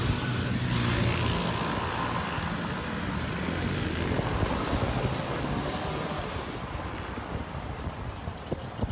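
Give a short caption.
Motorcycle engine running as it rides along a city street, with steady road and traffic noise.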